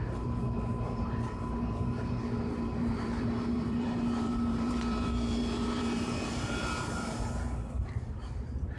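Airplane passing overhead: a steady engine drone with a high whine that grows louder, is strongest about five and a half to seven and a half seconds in, then fades away near the end.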